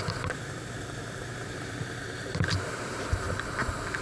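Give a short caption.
Kitchen utensils and dishes handled on a wooden worktop: scattered light clicks and knocks, a pair of louder knocks.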